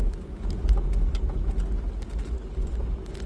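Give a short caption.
Jeep Wrangler driving on a gravel road: engine running and tyres crunching over gravel, with scattered small clicks and a heavy low rumble that rises and falls.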